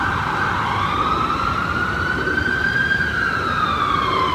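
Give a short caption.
Emergency vehicle siren wailing, its pitch rising and falling slowly.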